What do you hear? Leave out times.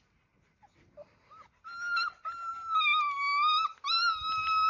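Six-week-old Alaskan malamute puppy whining during rough play.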